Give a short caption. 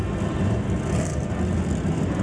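A pack of BriSCA F1 stock cars racing, their V8 engines running loud and continuous as the field laps the track.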